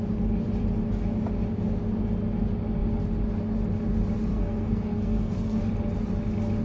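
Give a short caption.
Steady machinery hum holding one pitch with its overtones.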